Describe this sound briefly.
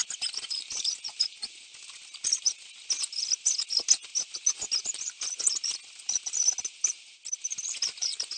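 Room audio of a floor workout played back at sixteen times normal speed: a dense, fast stream of high squeaky chirps and clicks, with two brief lulls.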